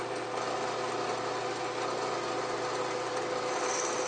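Vertical milling machine running with an end mill cutting a 3/8 in slot in an aluminium block: a steady machine hum, with a thin high squeal near the end.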